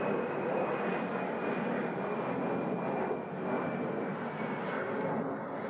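Airbus A319-112 jet airliner's CFM56 turbofan engines at climb power, a steady roar with a thin high whine that slowly drops in pitch as the aircraft climbs away.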